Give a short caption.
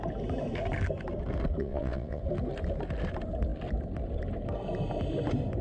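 Underwater ambience picked up by a submerged camera: a steady, muffled low rumble of moving water.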